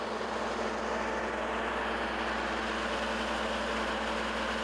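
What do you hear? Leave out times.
Heavy diesel engine of a road-works machine running steadily.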